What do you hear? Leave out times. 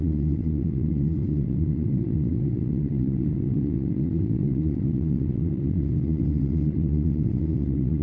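Steady cabin noise inside a Boeing 737-800 climbing after takeoff: a low rumble of its CFM56 turbofan engines and the airflow, with a faint steady high tone over it.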